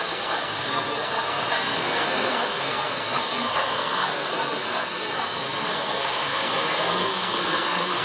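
Steady din of a model railway exhibition: a murmur of many voices blending with model trains running on the track.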